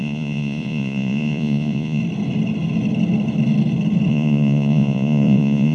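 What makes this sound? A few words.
BBs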